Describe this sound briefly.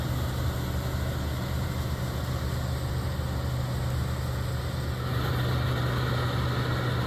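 International Harvester 1460 Axial-Flow combine running steadily at harvesting speed, a low diesel drone together with the threshing machinery.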